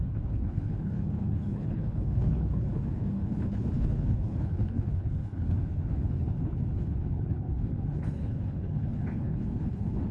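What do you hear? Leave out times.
Volvo B7RLE bus heard from inside the saloon: its six-cylinder diesel engine running under way, the engine note rising and falling, with a whine above it that glides up and down.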